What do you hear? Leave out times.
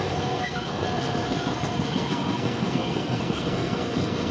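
Colas Rail Class 70 diesel-electric locomotive hauling a container freight train.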